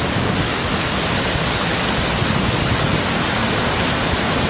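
Steady, even rushing hiss with no tones or rhythm.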